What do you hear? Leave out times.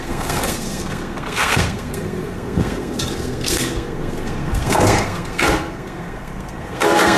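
A door and its broken frame being handled.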